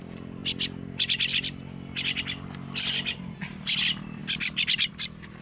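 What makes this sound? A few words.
myna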